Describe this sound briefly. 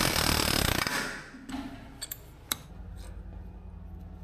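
Pneumatic impact wrench hammering on the bolts of a truck's front locking hub: two short bursts.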